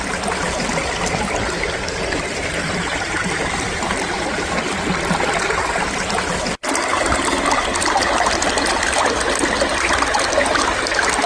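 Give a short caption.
A small woodland stream trickling and babbling over rocks, a steady rush of water.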